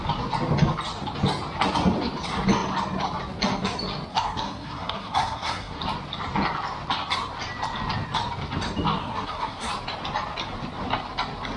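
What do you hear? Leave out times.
Carriage horses clip-clopping on cobblestones: a steady run of sharp hoof clops from a horse-drawn carriage.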